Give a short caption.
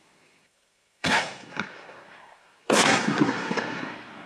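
Reloadable 60-gram consumer artillery shells fired one after another, about six in all.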